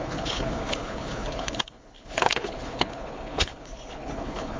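Handling noise as a wooden walking staff with a cord lanyard and small brass bells is moved about on a tabletop: a few light clicks and knocks over a steady room hum. The sound cuts out briefly about two seconds in.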